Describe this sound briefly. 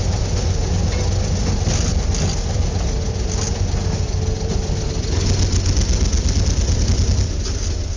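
Railroad motorcar (track speeder) running along the rails: a steady, loud low rumble of its small engine and wheels on the track.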